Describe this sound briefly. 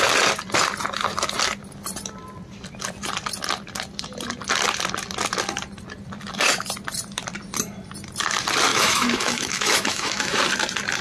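Plastic courier mailer bag crinkling and rustling as it is handled and pulled and torn open by hand. The noise comes in irregular bursts with a few short pauses and some sharp clicks.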